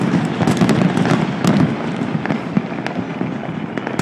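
Many fireworks displays going off at once: a continuous rumble of overlapping booms, with sharp cracks scattered throughout.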